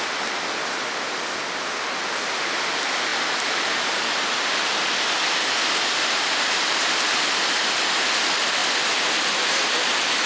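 Steady, loud rushing of the large waterfall, Stigfossen, that falls right beside the viewpoint.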